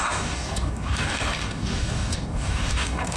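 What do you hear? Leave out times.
Wind rumbling on the microphone over river water lapping, with a smallmouth bass splashing at the surface.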